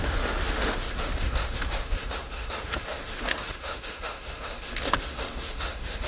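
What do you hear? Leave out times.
Mountain bike rolling over a loose gravel track, tyres crunching on the stones, with wind rumbling on the camera microphone.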